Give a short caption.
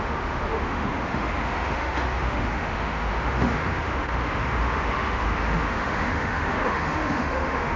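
Steady outdoor background noise with a low rumble and no distinct events.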